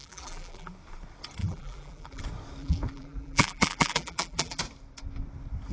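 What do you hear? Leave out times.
Airsoft gunfire: bursts of rapid sharp cracks.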